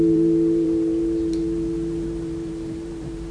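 The last chord on a capoed nylon-string classical guitar, left ringing and slowly fading away with no new notes played.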